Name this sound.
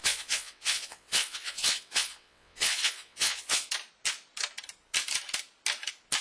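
deer antlers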